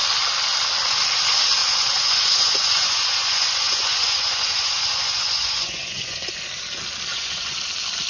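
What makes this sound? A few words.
frying fish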